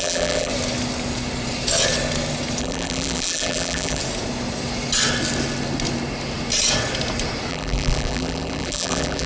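Metal tongs clinking against the grill grate and serving tray as grilled pepper pieces are lifted off, about six short clinks spaced a second and a half to two seconds apart, over a steady low hum.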